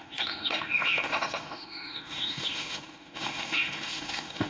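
Wrapping paper and plastic gift packets rustling and crinkling as they are torn open by hand, with a sharp snap under a second in. Birds chirp in the background.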